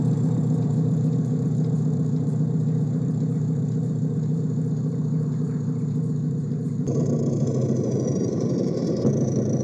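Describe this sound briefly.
Engine of a miniature BR Class 20 diesel locomotive running with a steady note.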